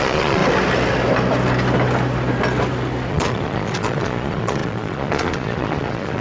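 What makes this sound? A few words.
train wheels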